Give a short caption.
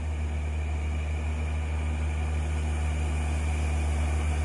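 Diesel engine of a laden Hino 500-series truck pulling steadily at one pitch in a low gear up a climb. It grows louder as the truck comes up and passes close by.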